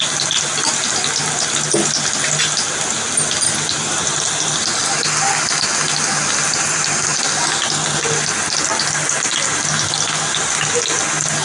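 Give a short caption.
Oil sizzling and crackling softly around slices of patra (colocasia-leaf rolls) shallow-frying in a kadhai, with scattered clicks of metal tongs as the pieces are turned over.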